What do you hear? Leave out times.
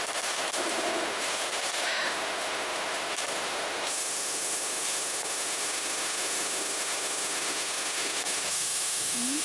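Green bamboo tubes packed with beef ribs hissing and steaming as they cook on hot charcoal embers, with scattered crackles and pops.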